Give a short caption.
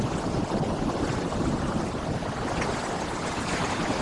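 Sea waves breaking and washing over flat rock ledges, a continuous rush of water that swells and eases.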